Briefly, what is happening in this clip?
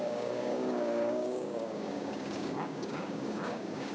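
Race motorcycle engines running and being revved, their pitch rising and falling again and again.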